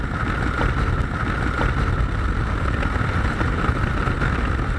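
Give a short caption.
Motorcycle under way at steady speed.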